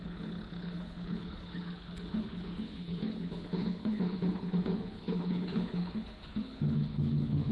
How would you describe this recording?
A group of students in front of the temple square